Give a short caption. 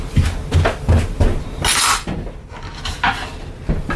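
A steel kitchen knife handled on wooden cutting boards.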